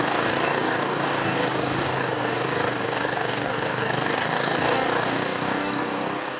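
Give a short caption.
A vehicle's engine running steadily at a constant pitch, with road noise, while driving along.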